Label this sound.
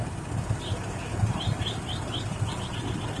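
bird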